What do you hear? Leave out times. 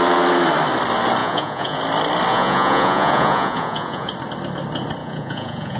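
Mini airboat's MZ-34 two-stroke paramotor engine turning the pusher propeller. It runs steadily.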